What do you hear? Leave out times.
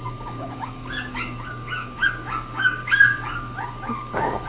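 Two-week-old standard poodle puppy crying for milk.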